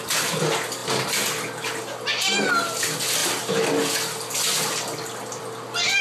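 An orange tabby cat, soaked in a bath, meows twice in long, wavering calls that fall in pitch, once about two and a half seconds in and again near the end. These are protest at being bathed. Sharp splashes of water come in between.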